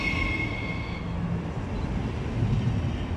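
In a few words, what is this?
electric train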